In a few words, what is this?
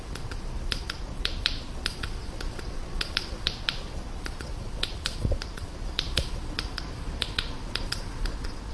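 clicking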